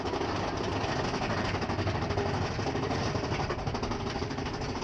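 Mine-train roller coaster car rattling along its track, a loud, steady, rapid clacking.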